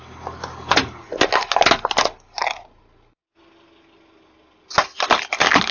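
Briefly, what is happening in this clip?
Hard plastic cracking and snapping under a car tyre: a run of sharp cracks as ladybug-shaped plastic containers are crushed.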